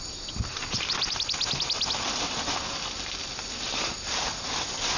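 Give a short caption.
Forest insects giving a steady, high-pitched drone throughout. Scattered light rustles and taps and a few short chirps sit on top of it.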